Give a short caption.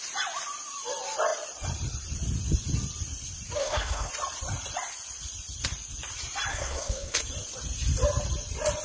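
Dogs barking in scattered bouts.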